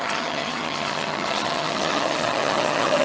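Twin-engine jet airliner on landing approach passing low overhead, gear down: a rush of engine noise that grows louder, with a steady whine that sinks slightly in pitch as it goes over, loudest near the end.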